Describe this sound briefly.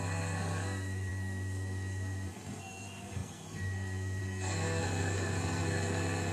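CNC milling machine running a 6 mm end mill at 2400 rpm through tool steel under flood coolant.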